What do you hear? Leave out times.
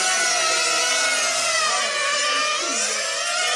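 Several 1/8-scale nitro on-road RC cars' small glow engines racing together, their high-pitched whines overlapping and rising and falling as each car revs up and lifts off.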